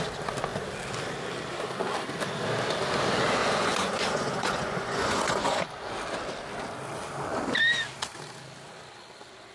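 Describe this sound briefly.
Skateboard wheels rolling over concrete, with a dozen or so sharp clacks of the board popping and landing spread through, between stretches of quieter rolling.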